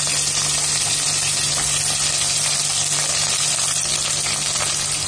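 Diced vegetables (potato, carrot, beans and shallots) sizzling steadily in hot oil in an aluminium pressure cooker.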